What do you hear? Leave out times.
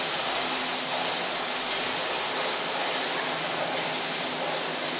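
Water tanker truck running, pumping water through a hose into an underground cement cistern: a steady, even rush of running machinery and flowing water with a faint low hum.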